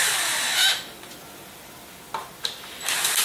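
Cordless drill running into a wooden frame, its motor pitch rising and then falling as it winds down and stops about half a second in. Near the end come a couple of clicks and then a quick run of short, loud bursts from the drill.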